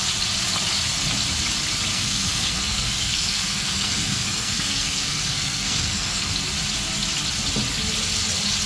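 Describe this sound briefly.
Chopped onions frying in hot oil in a pan, a steady sizzle.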